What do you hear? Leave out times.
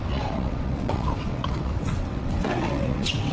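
Tennis balls struck with rackets and bouncing on a hard court during a practice rally: a series of about eight sharp hits.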